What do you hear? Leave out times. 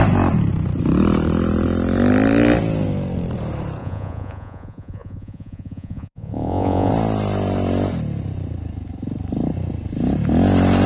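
Kuba Cross motorcycle engine revved hard again and again, its pitch climbing and falling in long sweeps, while the rear tyre spins during a burnout.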